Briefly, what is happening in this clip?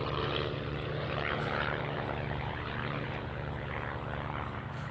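Van's RV-8 aerobatic plane's engine and propeller running hard through a display manoeuvre.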